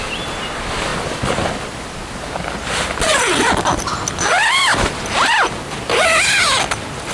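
Zipper on a hammock's mosquito net being pulled in several quick strokes, each rising and falling in pitch, starting about three seconds in.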